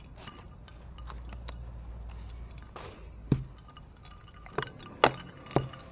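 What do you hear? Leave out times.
Small hatchet chopping into a palm trunk.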